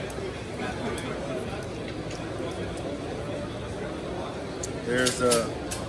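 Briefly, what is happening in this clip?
Crowd babble of a busy exhibition hall: many people talking at once as a steady background.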